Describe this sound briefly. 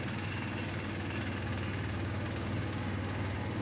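Small long-tail boat engine running steadily under way, a loud, even engine drone with a fast regular pulse.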